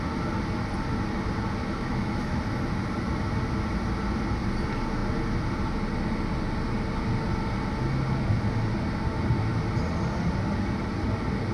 Stadtkern, Essen, Deutschland - essen, dellbrügge, ventialtion
An einem Gebäude auf dem Bürgersteig. Der Klang einer Ventilation die aus einem Rohr in der Gebäude Wand kommt. Im Hintergrund Fussgänger und einzelne Fahrzeuge.
At a building on the pavement. The sound of a ventialation coming out of the building wall. In the background passing by passengers and cars.
Projekt - Stadtklang//: Hörorte - topographic field recordings and social ambiences